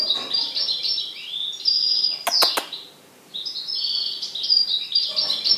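Small birds chirping and twittering in quick high runs, pausing briefly about halfway, with two sharp clicks just before the pause.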